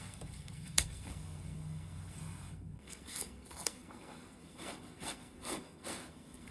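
A single sharp tap about half a second in, as a small plastic piece is set on a paper card on a table. Then soft rustling and light clicks of a quilted drawstring shoulder bag being handled as the card is tucked inside.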